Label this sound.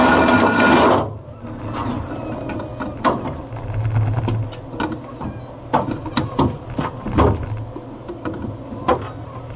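refrigerator fan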